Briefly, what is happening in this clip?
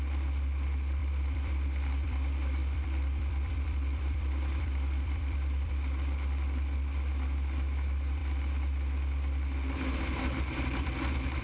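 Ultralight aircraft in flight: a loud, steady low drone.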